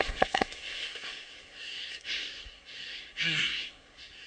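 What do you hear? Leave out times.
Mountain bike rolling down a dirt forest trail over a steady high hiss.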